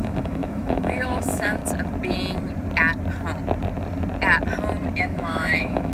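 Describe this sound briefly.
Steady road and engine rumble inside a moving car's cabin, with a woman's voice over it most of the time.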